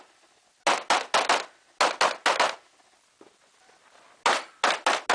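Handgun shots fired in rapid strings: a shot at the start, about eight more in quick succession over the next two seconds, a pause of about a second and a half, then another fast run of about eight shots near the end.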